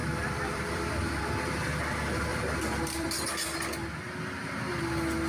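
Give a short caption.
Hitachi hydraulic excavator's diesel engine running, with a hydraulic whine that comes and goes as the boom moves.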